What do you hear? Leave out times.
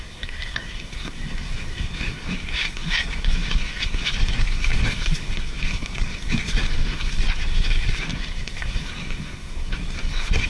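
Bulls Copperhead 3 mountain bike rattling and clattering as it rolls downhill over rough gravel and grass, with frequent knocks from bumps in the trail.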